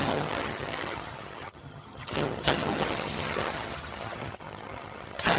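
People jumping into a river pool: three big splashes about two and a half seconds apart, each trailing off into churning, rushing water.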